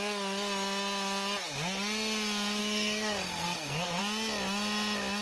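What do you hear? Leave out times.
Husqvarna 572XP two-stroke chainsaw.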